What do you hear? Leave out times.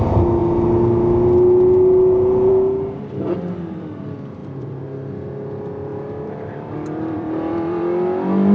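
Porsche 918 Spyder's V8 heard from inside the cabin under hard acceleration on track, its note climbing through the revs and dropping back at each upshift.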